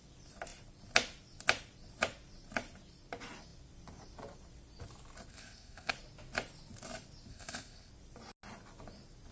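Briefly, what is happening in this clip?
Kitchen knife slicing small green bird's eye chilies on a plastic cutting board: sharp taps of the blade striking the board, coming irregularly in short runs with pauses between.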